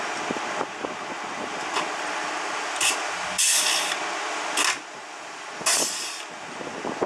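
Pneumatic pop-rivet gun setting rivets into the sheet-metal wall: four short, sharp hisses of air within about three seconds, over a steady background hiss.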